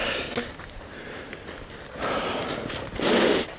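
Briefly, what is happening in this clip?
A person breathing audibly close to the microphone, a handful of breaths spaced irregularly.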